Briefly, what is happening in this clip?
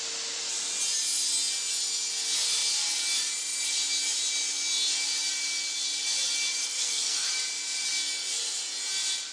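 Jobsite table saw running steadily and cutting plywood into thin strips for tambour door slats.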